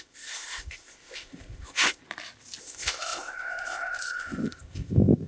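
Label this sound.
rooster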